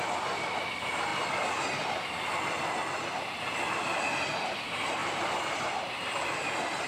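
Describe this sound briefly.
A WDM3D diesel locomotive and its long rake of passenger coaches passing close at speed, the wheels clattering rhythmically over the rail joints under a high steady tone.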